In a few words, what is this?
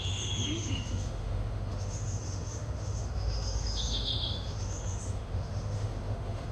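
bird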